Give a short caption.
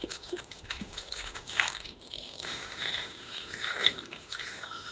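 Water poured in a steady stream into a cauldron of dried meat pieces, splashing and gurgling as the pot fills.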